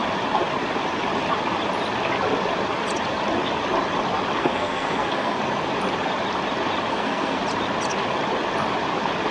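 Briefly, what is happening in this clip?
Forest stream flowing, a steady, even rush of running water.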